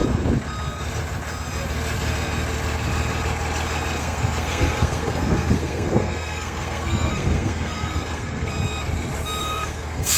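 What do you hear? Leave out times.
Truck-mounted crane lifting and swinging a counterweight load.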